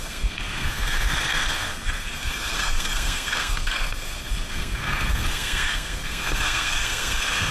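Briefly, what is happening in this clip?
Skis scraping and swishing over soft spring snow through a run of turns.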